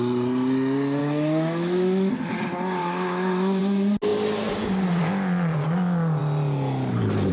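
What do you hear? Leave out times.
Rally car engines driven hard on a tarmac stage, four separate passes joined by sudden cuts. Each car revs up through the gears, its pitch dropping on lifts and downshifts into the bends and rising again as it accelerates away.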